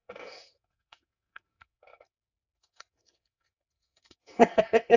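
Trading cards being handled: a brief rustle, then scattered small faint clicks and ticks. Near the end a loud, pulsing burst of a man's voice.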